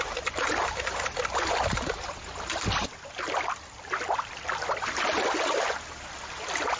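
Shallow water lapping and splashing at a rocky shore, with many small crackles and splashes. About two and a half seconds in it cuts abruptly to quieter, softer water noise with gentle bubbling.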